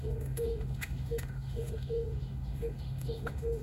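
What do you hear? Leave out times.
Cat chewing shredded chicken from a plate, with soft scattered clicks.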